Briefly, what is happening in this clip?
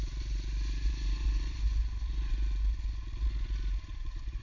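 Honda CRF110 pit bike's small single-cylinder four-stroke engine running as it is ridden along a trail, easing off and picking up now and then.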